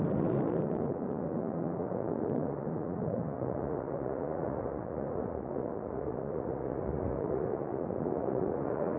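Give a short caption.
Twin-engine Sukhoi Su-35 fighter jet in flight: its engines give a loud, steady jet noise that carries on without a break.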